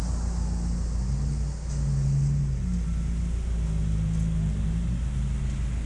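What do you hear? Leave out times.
Car engines running at low revs: a steady, loud low exhaust rumble, with engine notes that rise and fall in slow swells as cars pull in and move around the forecourt.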